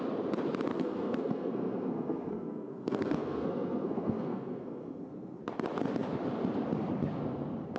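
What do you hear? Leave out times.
Aerial fireworks display: a dense, continuous barrage of shell bursts and crackling.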